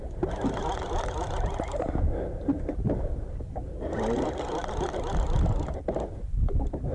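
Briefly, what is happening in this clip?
Wind rumbling on the microphone and water sloshing against a small boat's hull, with scattered light clicks and knocks.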